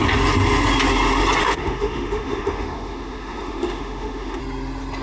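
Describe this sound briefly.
Iveco side-loading garbage truck running at the kerb while its hydraulic arm lifts and tips wheelie bins, with a steady hum and several sharp clanks as the bins are shaken out.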